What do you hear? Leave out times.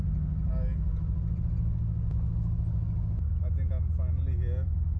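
Car engine and tyre noise heard from inside the cabin while driving.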